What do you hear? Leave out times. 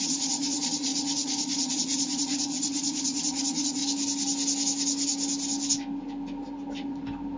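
A cloth-backed abrasive strip is pulled quickly back and forth around the steel head of a hammer clamped in a vise.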